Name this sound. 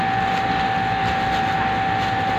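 machine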